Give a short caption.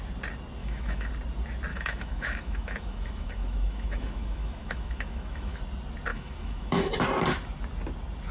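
Scattered clicks, taps and light rattles of small parts being handled and fitted into a plastic handpiece housing.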